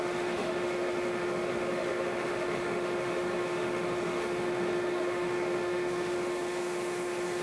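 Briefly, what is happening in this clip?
Metalworking machinery running with a steady whine and hum made of several tones.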